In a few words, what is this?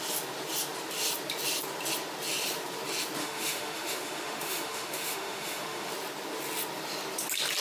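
safety razor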